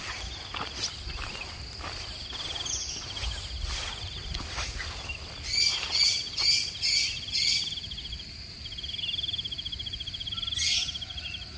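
Insects chirring in the open air: a steady high whine with repeated pulsing trills, each a couple of seconds long, and a quick run of short high chirps about five and a half to seven and a half seconds in.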